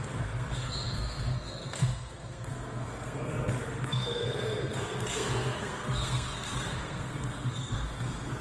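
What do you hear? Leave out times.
Table tennis rally: the ball clicking off the rackets and the table in quick succession, with a few brief high squeaks of shoes on the hall floor.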